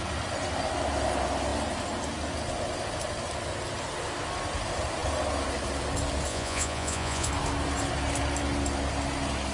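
Steady low outdoor rumble with a faint hum, with a few faint clicks near the end.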